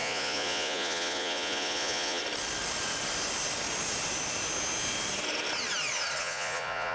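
Milwaukee miter saw running and cutting a 45-degree miter through primed pine molding. The motor then winds down with a falling whine near the end.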